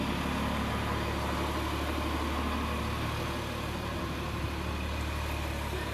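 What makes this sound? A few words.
vehicle engine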